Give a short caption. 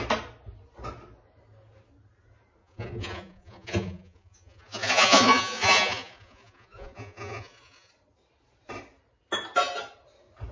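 Metal pots, lids and utensils clattering and scraping in irregular bursts as they are handled on a stovetop.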